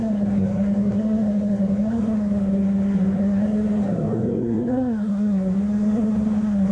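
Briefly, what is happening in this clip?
FPV racing quadcopter's electric motors whining.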